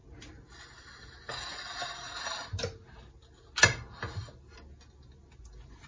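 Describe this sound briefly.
A few sharp clicks and knocks as a countertop toaster oven's glass door is pulled open, with a short rustle of handling just before.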